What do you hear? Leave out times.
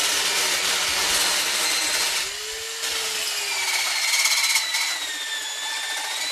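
Corded electric drill boring a hole under load.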